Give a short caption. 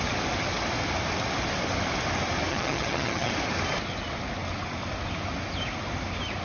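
Outdoor park ambience: a steady low rumble and hiss with small birds giving short chirps now and then.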